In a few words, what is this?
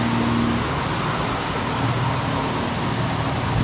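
engine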